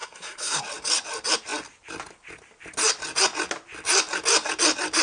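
Hand bone saw cutting through a lamb leg bone with back-and-forth strokes. The strokes are spaced out at first, pause briefly, then come quick and steady at about four a second from about three seconds in. The noise lasts only while the blade is in the bone and stops as soon as it is through.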